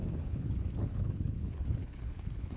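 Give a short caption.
Wind rushing over the helmet camera's microphone as a Vitus Sommet mountain bike rolls fast down a dirt trail, its tyres rumbling on the ground.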